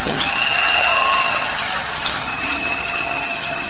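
A congregation applauding: a dense, even clatter of many hands clapping, with a few raised voices mixed in.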